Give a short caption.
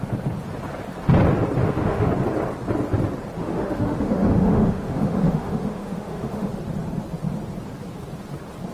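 Thunderstorm: steady heavy rain with several sudden cracks of thunder.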